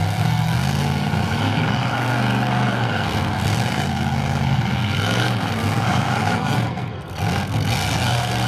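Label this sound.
car engine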